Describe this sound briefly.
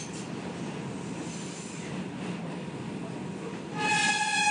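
R142 subway train running on elevated track, a steady rumble of wheels on rail.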